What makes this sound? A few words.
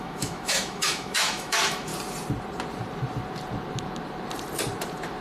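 masking tape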